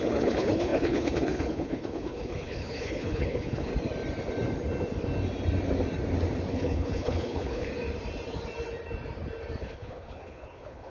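Autorack freight cars of a long manifest train rolling past, steel wheels rumbling and clacking on the rails. The sound fades steadily over the last few seconds as the end of the train moves away.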